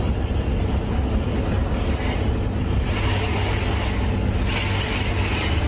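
Volkswagen truck's diesel engine droning steadily, heard from inside the cab at highway speed. Two rushes of hissing noise rise over it, one about two and a half seconds in and one near the end.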